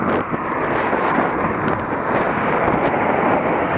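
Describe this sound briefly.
Steady wind rumble buffeting the microphone of a camera moving along a road, with a few short knocks scattered through it.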